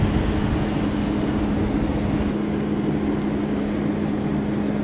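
Steady machine hum with a constant low tone, over a low rumble.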